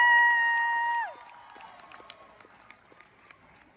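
A high voice holds one long drawn-out call for over a second, gliding down as it ends, followed by faint scattered applause and crowd noise.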